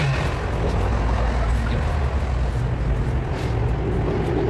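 A low, steady mechanical rumble runs under faint background noise, with a short voice sound at the start. A sharp knock lands right at the end, the first of a fast series.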